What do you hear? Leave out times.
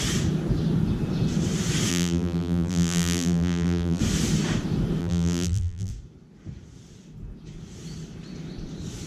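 Wind buffeting the microphone.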